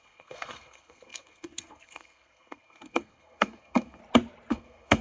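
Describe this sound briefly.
Creek water splashing and sloshing as a plastic bucket is rinsed out: scooped full, swished and tossed back into the shallow stream, in three bouts.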